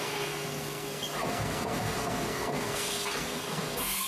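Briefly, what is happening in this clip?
Haas VF-2SS vertical machining center running with a steady machine tone.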